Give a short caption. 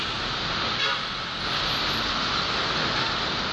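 Steady noise of dense city traffic on a multi-lane avenue: cars, vans, jeepneys and motorcycles driving past, with a few short horn toots.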